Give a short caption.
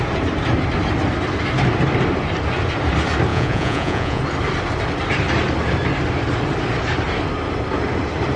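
Empty flat wagons of a TasRail freight train rolling past close by: a steady rumble of steel wheels on rail, with scattered clicks and clanks.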